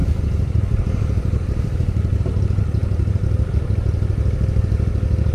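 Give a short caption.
Diesel engine of a John Deere 210G excavator running steadily, a low rumble.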